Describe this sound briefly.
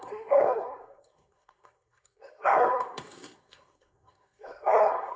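A pet dog barking, shut out of the room: three barks in quick succession.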